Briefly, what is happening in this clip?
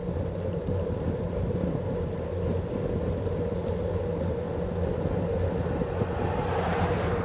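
Wind rushing over a Garmin VIRB action camera's microphone on a road bike at about 32 km/h, steady throughout with a steady hum underneath.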